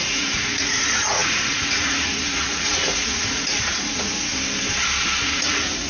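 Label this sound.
stirring pan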